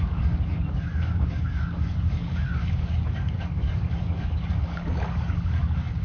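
Wind rumbling on a head-mounted camera's microphone while a spinning reel is cranked to retrieve a lure. A few short bird calls come about one to three seconds in.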